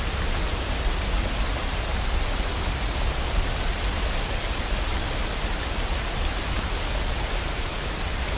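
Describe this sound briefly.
Whitewater of a mountain river rushing over boulders below a waterfall: a steady, unbroken rush of water with a deep low rumble underneath.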